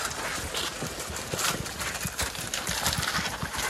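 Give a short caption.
Zwartbles sheep feeding at a trough: many quick, irregular crunching and chewing clicks.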